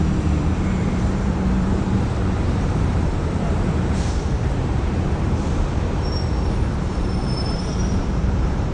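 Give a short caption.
City traffic noise, a steady low rumble of passing vehicles.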